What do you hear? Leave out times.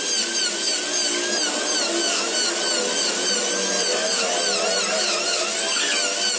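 High-speed handheld rotary tool with a thin cut-off disc whining as it cuts grooves into a small piece of wood, its pitch wavering under the load.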